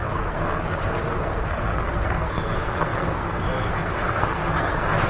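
Steady low rumble of riding a bicycle through city streets: tyre and wind noise on a bike-mounted camera's microphone, with faint street sounds mixed in.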